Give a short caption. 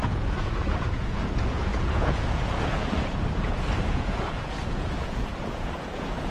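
Wind buffeting the microphone over water rushing and splashing along the hull of a small sailing dinghy under way in a strong breeze, the wind rising and easing in gusts.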